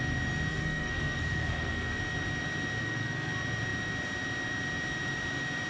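Electric water booster pump running steadily: a low hum with a steady high-pitched motor whine over it.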